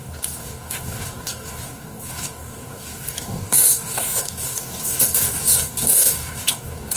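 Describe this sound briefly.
Eating noises: wooden chopsticks tapping and scraping against plastic takeout containers of jjajangmyeon and fried rice.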